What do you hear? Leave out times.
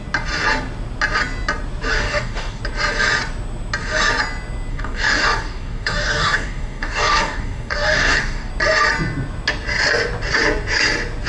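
Hand file deburring the edge of an aluminum disc for metal spinning.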